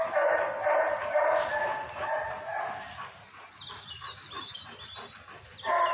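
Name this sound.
dog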